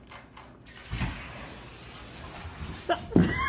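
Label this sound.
cat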